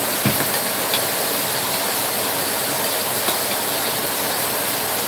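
Steady rushing hiss with a few light knocks and clinks of utensils against crockery as a spoon and tongs are handled at a bowl of sauce. The sharpest knock comes about half a second in.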